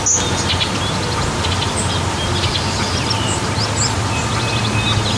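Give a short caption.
Outdoor riverside ambience: many birds chirping and calling in short, scattered notes, over a faint steady hum.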